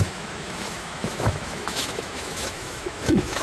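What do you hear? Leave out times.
Footsteps of a person walking along a path: a handful of separate, fairly quiet steps.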